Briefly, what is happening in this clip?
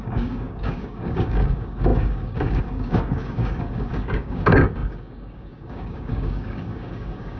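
Fresh-cut potatoes deep-frying in a pot of oil on a gas stove, not yet done: a sizzle full of crackles and pops over a low rumble.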